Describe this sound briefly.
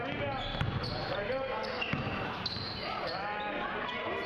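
A basketball bouncing on a gym's hardwood floor during live play, with sharp impacts throughout, over a steady mix of indistinct voices from players and spectators in the hall.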